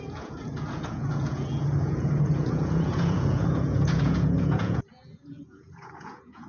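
Rinse water pouring and splashing out of a tilted plastic bucket over a hand as washed cardamom pods are drained, growing louder and then cutting off suddenly about four and a half seconds in; quieter, irregular splashing follows.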